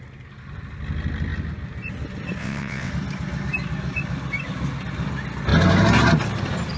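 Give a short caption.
Ford F-250's 7.3 IDI diesel V8 revving hard and falling back as the truck slides and spins its tyres on dirt and grass.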